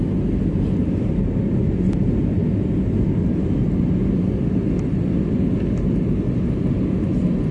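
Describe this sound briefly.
Passenger aircraft cabin noise in flight: a steady low rumble of engines and rushing air, with a faint steady hum above it.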